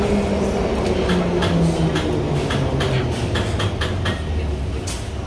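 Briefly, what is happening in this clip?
A London Underground 1972 Mk 2 tube stock train running, heard from inside the carriage.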